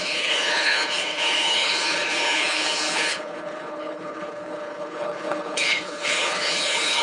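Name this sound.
surface planer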